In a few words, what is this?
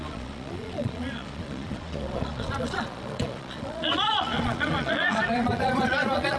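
football match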